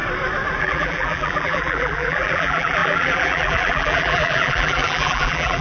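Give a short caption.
Electric motors and drivetrains of 1/10-scale RC crawlers whining as they churn through thick mud, wavering in pitch with the throttle, over a low squelching rumble of mud from the spinning tyres.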